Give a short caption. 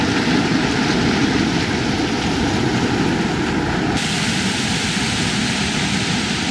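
Steady rush of a waterfall's falling water.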